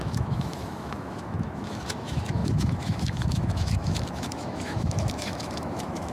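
Handling noise from a plastic diesel throttle body and a roll of masking tape being worked over its electrical plug: a string of small clicks and light crackles with a few soft low thumps.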